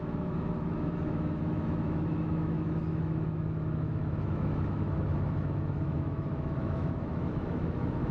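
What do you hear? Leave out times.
Cabin sound of a 2006 Gillig hybrid transit bus under way: its Cummins ISB 5.9 L diesel with the Allison EP40 hybrid drive running as a steady drone. The engine tones shift up and down a little as the bus drives, with faint interior rattles.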